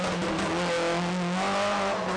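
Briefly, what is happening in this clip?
Rally cars driven flat out on a special stage, one after another: engines revving high, the pitch swooping up and down as the drivers lift and change gear, growing loud as each car passes.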